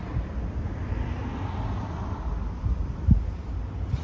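Low rumble of wind and handling noise on a handheld phone microphone, with one thump about three seconds in.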